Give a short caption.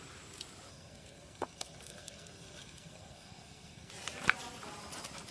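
A knife blade knocking on a chopping block as garlic is cut: a few sharp knocks.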